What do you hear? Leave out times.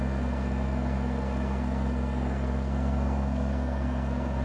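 Kubota compact tractor's diesel engine running steadily at an even pitch while the loader grapple holds and lifts a log.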